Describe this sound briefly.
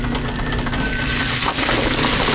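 Breaded okara (soy pulp) patties deep-frying in hot oil in a stainless steel pot: a steady sizzle and bubbling.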